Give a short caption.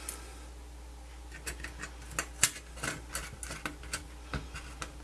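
Irregular small clicks, taps and short scrapes of a multimeter's circuit board, metal shield and screws being handled and worked with a small screwdriver and tweezers, over a steady low hum.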